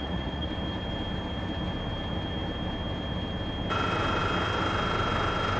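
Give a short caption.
Idling railway locomotives.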